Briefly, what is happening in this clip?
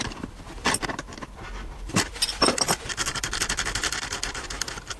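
Workbench handling noises: scattered clicks, knocks and metallic clinks as steel rods, wooden parts and tools are moved and adjusted.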